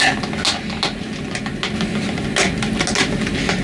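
A small packet of beans being fumbled and pried at by hand: a few irregular sharp clicks and crinkles of the packaging, the loudest about two and a half seconds in.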